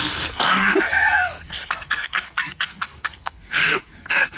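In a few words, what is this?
laughter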